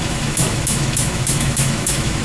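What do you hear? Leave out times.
Pepper strips and onions frying in a pan, a steady sizzle.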